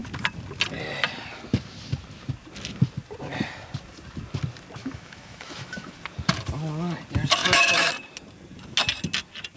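Knocks and clatter from a landing net holding a blue catfish as it is hauled over the side and set down on the boat's deck, with many short, sharp knocks throughout. About six and a half seconds in, a person's wordless voice rises and falls briefly.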